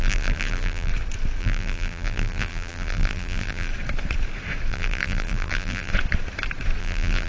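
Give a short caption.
Mountain bike ridden fast over a dirt and grass track: wind buffets the microphone with a steady low rumble, while the bike clatters with many short clicks and rattles over the bumps.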